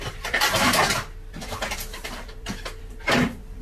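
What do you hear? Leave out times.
Scattered knocks and clicks.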